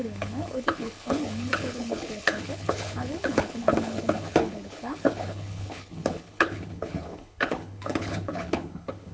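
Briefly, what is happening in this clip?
Wooden spatula scraping and knocking against a metal pan as onions, tomatoes and spices are stirred over the heat, with the food sizzling.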